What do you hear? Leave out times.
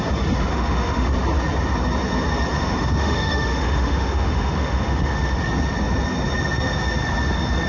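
Sound Transit Link light rail train passing close by, a steady rumble of wheels on rail with a high, sustained wheel squeal.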